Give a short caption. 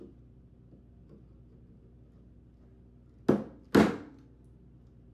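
Mallet striking a mortise chisel to chop a mortise in a board.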